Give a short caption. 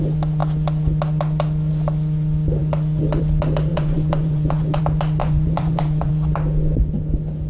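Steady low electrical hum, with scattered light clicks and taps on top that come in bunches.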